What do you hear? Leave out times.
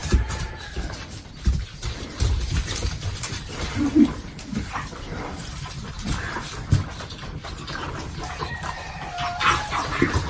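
Farm animals.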